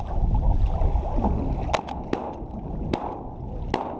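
Wind on the microphone and lake water lapping against a layout boat, with four sharp shotgun shots fired in about two seconds from the second half on.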